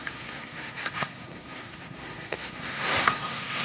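Soft water splashing and dripping as a tench is lifted by hand out of the shallow water, swelling about three seconds in, with a few faint clicks of handling before it.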